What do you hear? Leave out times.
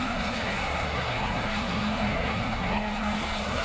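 Onboard sound of a motorcycle engine at racing speed.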